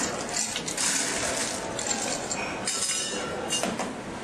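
Ice cubes and glassware clinking and rattling as a cocktail is built over ice, in a run of short clinks with a few sharper knocks.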